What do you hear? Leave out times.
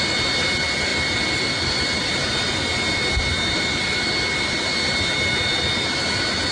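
Jet airliner engines running with a steady high-pitched whine over a rushing roar.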